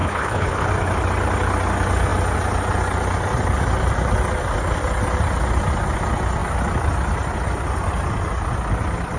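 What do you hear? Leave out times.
1998 Ford F800 truck's diesel engine idling steadily.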